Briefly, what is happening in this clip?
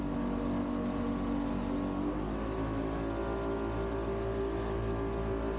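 An aluminum river boat's engine running at speed over the rush of water and wind.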